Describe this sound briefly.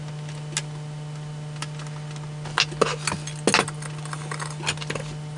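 Soldering tools being picked up and set down on a workbench: scattered light clicks and clinks.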